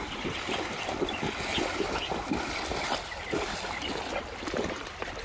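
Horses wading through a shallow river, their legs splashing and sloshing the water in an irregular run of splashes.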